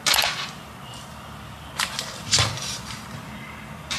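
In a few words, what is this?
plastic wrap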